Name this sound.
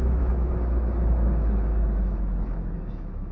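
car interior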